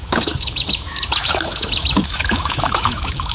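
A small bird singing a quick run of short, high repeated notes, with a few sharp knocks and splashy noise around it.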